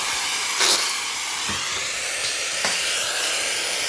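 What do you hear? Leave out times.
Small hand-held gas torch hissing steadily while heating a silver setting on porcelain for soldering.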